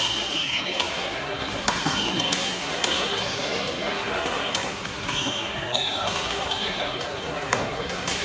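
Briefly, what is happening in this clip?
Badminton rackets striking shuttlecocks in a reverberant sports hall, sharp irregular hits from several courts, mixed with short high squeaks of shoes on the court floor and the steady chatter of players.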